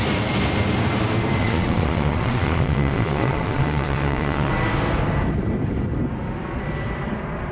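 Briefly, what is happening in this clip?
A fixed-wing airplane passing by. Its engine is a steady rush with a thin whine that slowly falls in pitch.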